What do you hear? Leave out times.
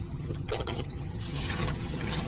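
Low, steady rumble of strong wind buffeting an ice fishing shanty.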